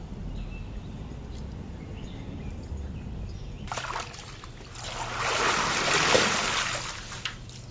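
Hands swishing and stirring bunches of fresh herbs in a large steel basin of water: water sloshes and splashes, starting around the middle and loudest for a couple of seconds, then a few small splashes as it dies away.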